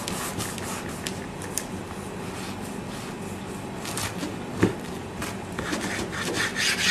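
A kitchen knife sawing through a toasted burger bun and chicken patty on a wooden chopping board: faint rasping strokes with small clicks, busier and a little louder in the second half, and one soft knock about four and a half seconds in.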